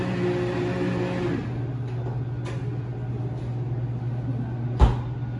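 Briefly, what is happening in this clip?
A steady low machine hum with a few sharp knocks.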